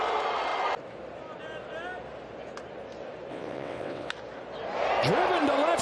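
Ballpark crowd noise that cuts off about half a second in to a quieter stadium murmur. About four seconds in comes a single sharp crack of a bat hitting a pitched baseball, and the crowd noise rises after it.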